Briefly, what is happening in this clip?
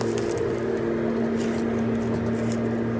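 Steady hum of a lawnmower engine running outside, with faint sticky clicks and squishes of slime being squeezed in the hands.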